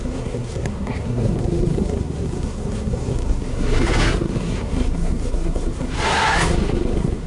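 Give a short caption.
A cat purring steadily as it is stroked, with a few brief, louder rustles of fur.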